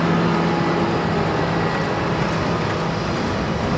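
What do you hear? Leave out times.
Heavy farm machinery running steadily.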